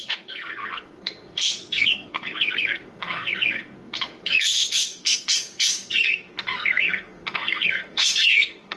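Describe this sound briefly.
Pet budgerigars chattering without a break: a fast, jumbled run of short chirps, warbles and squawks.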